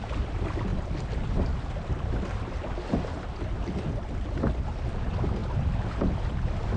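Wind buffeting the camera microphone over water moving past a kayak, with short light knocks every second or so.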